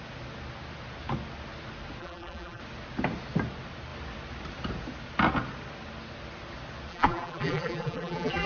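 MDF boards being handled and set down on a worktable: about five sharp wooden knocks spread over several seconds, the loudest near the end, over a steady low background hum.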